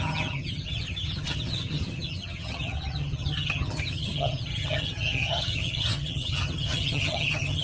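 A large flock of ducklings peeping all together, many short high-pitched cheeps overlapping, growing denser about halfway through.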